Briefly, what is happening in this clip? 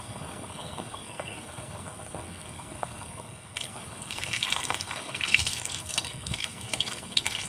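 A stuffed, fish-shaped flour pastry deep-frying in hot oil in a metal kadai.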